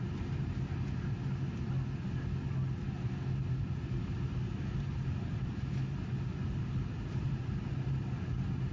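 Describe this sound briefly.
Steady cabin drone of a Boeing 717 in its climb after takeoff: the low hum of its two rear-mounted turbofan engines mixed with airflow noise, heard from inside the cabin, unchanging throughout.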